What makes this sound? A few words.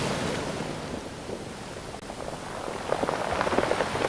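sea waves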